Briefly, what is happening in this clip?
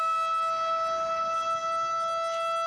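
A fire station's alarm siren winds up and holds one steady wail, sounded for a structure-fire call.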